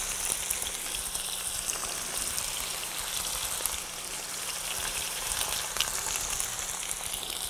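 Chicken breast strips frying in hot oil in a stainless steel skillet: a faint, steady sizzle with scattered small crackles.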